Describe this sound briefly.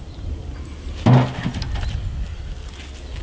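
Short firewood logs tossed into a wheelbarrow, knocking on each other.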